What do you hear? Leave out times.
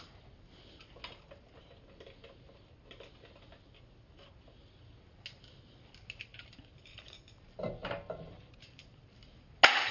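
Scattered metallic clinks and clanks of tools and brake parts being handled at a car's rear wheel hub as the loosened brake rotor is worked off.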